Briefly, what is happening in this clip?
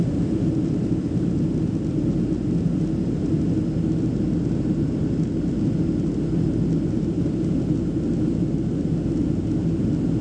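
Steady cabin noise of a Boeing 737-800 in flight, heard inside the cabin: the CFM56-7B turbofan engines and the rushing airflow make a constant low-pitched rumble that does not change.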